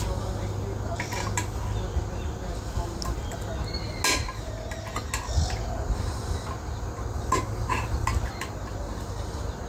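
Small metal paint tins clinking as they are handled, with a sharp clank about four seconds in and another about three seconds later, over a low steady hum.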